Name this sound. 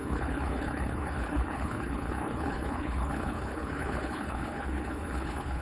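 motorcycle engine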